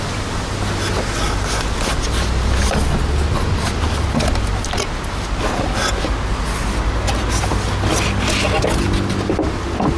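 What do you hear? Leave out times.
Plastic clicks, snaps and rustling from handling a 2018 Toyota Yaris's air-intake hose and air filter housing as its clips are undone and the filter is lifted out. The clicks come at irregular intervals.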